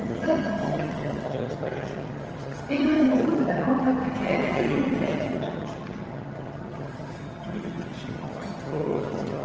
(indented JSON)
{
  "title": "Vernon, France - Vernon station",
  "date": "2016-09-22 12:53:00",
  "description": "Taking the train to Paris in the Vernon station. A first train to Mantes-La-Jolie arrives, and after the train to Paris Saint-Lazare arrives.",
  "latitude": "49.09",
  "longitude": "1.48",
  "altitude": "26",
  "timezone": "Europe/Paris"
}